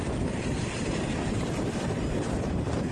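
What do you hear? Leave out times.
Steady road-traffic noise heard from a moving vehicle on a highway: a continuous engine and tyre rumble with no sharp events.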